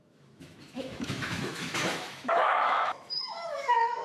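Dog barking and whining, set off by a doorbell, ending in a drawn-out falling whine.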